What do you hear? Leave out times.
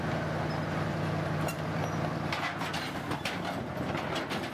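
A heavy vehicle's diesel engine running loud and steady.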